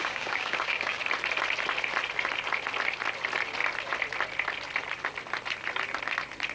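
Audience applauding: many people clapping in a dense patter that thins out near the end.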